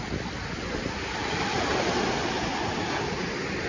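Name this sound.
ocean waves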